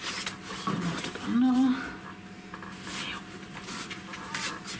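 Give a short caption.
Cardstock being handled and folded on a table: light rustling of paper with a few small taps and clicks.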